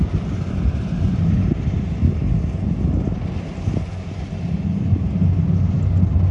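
Combine harvester engine running steadily as it cuts rice, heard from across the field, with wind buffeting the microphone; the hum turns smoother and steadier about five seconds in.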